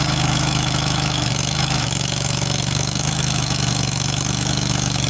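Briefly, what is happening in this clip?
Ditch Witch Zahn R300 trencher's Kohler Command Pro two-cylinder gas engine running steadily at a constant speed.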